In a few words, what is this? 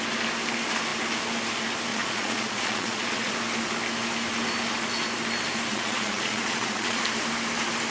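water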